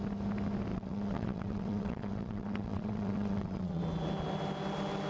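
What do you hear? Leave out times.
DJI Phantom 2 quadcopter's motors and propellers humming steadily, heard through the GoPro camera mounted on it, with wind rushing on the microphone in the first part.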